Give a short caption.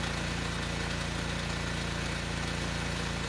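Small single-cylinder Honda engine of a gas pressure washer used as a drain jetter, running steadily under load while driving the pump.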